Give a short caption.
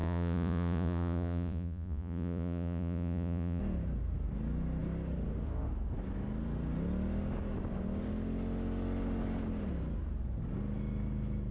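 Side-by-side UTV engine accelerating from a standstill over sand dunes.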